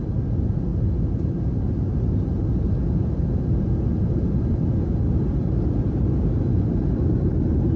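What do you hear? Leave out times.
Steady low rumble of engine and airflow noise inside the cabin of a Boeing 737-500 in flight.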